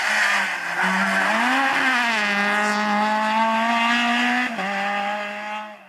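Rally car engine revving hard as the car accelerates away out of a hairpin, its pitch climbing about one and a half seconds in and holding high. It dips briefly about four and a half seconds in, then fades as the car draws away.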